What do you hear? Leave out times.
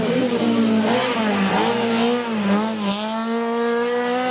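Rally cars at full throttle on a loose gravel stage, one after another: engines revving hard, the pitch climbing and dropping again and again.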